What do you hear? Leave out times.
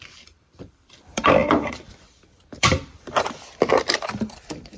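Close household-cleaning handling noise. First comes a run of sharp knocks, clicks and clatter as things are picked up and set down.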